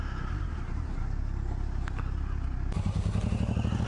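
Kawasaki Versys 1000's inline-four engine running at low revs under a steady rush of wind. About three seconds in the engine note comes through stronger and more pulsing.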